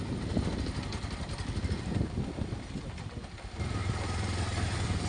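An uneven low rumble for about four seconds, then after an abrupt change a motorcycle engine running steadily with a low drone, heard while riding on the bike.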